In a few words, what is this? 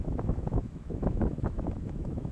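wind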